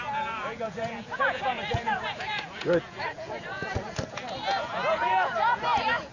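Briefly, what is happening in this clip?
Indistinct shouting from several girls' voices on the field and sideline, overlapping throughout.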